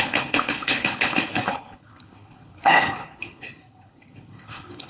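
Steel kitchen utensils clinking while batter is strained through a stainless steel mesh strainer: a quick run of taps, about eight a second for two seconds, then one ringing metal clink about three seconds in, and a few faint taps near the end.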